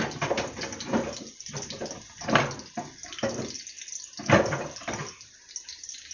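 Sliced onions sizzling in hot oil in a frying pan: a steady hiss with irregular crackles and spatters, two of them louder about two and a half and four and a half seconds in.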